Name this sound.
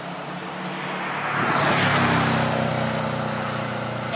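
car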